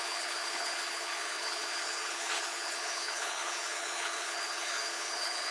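Induction hot plate running under a cast iron skillet: its cooling fan blowing steadily, with a steady humming or buzzing and a faint high whine.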